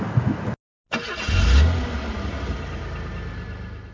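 Background hiss cuts out to a brief silence, then a low rumble starts about a second in, is loudest around two seconds and fades away.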